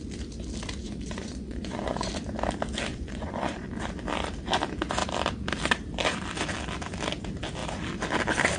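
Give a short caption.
Winter jacket and gloves rustling and crinkling as a man works with his hands overhead, hanging a bird feeder on a tree.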